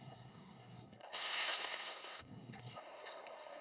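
Hot cooking oil in a small metal pan sizzling loudly for about a second as food goes into it, starting and stopping abruptly; before and after it, only faint frying noise.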